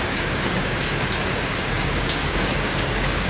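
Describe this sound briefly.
Steady rain falling: an even hiss, with frequent sharp taps of drops landing close by.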